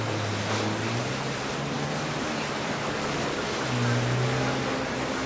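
A personal watercraft (jet ski) engine running at speed, a steady drone over the rush of spray and wake. The engine note shifts in pitch and swells louder about three and a half seconds in.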